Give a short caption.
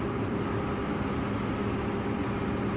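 Front-end loader garbage truck's engine running steadily at a raised speed.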